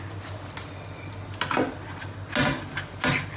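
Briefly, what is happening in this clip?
A slotted serving spoon knocking against a metal roasting tray and the stockpot as pieces of cooked chicken and meat are lifted into the stew: four sharp clicks.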